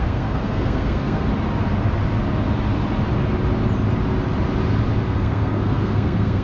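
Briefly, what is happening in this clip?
City street traffic: a steady low rumble of passing cars and trucks.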